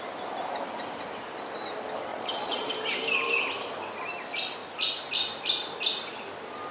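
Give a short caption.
Willie wagtail calling.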